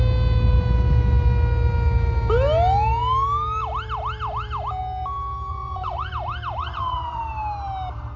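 Fire engine sirens. One siren winds down in a long, slowly falling tone. A second sweeps up about two and a half seconds in, switches to a fast up-and-down yelp, holds a steady note briefly, yelps again and glides down to a stop near the end. A low rumble runs underneath.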